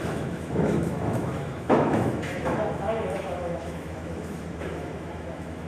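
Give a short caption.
Pool shot.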